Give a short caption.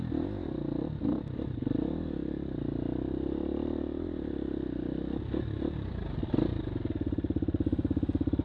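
Off-road dirt bike engine running under the rider, the revs rising and falling with the throttle, with repeated knocks and clatter as the bike rides over rocks and roots.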